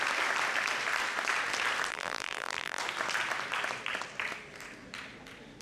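Audience applauding, many hands clapping at once, thinning to a few scattered claps about four and a half seconds in.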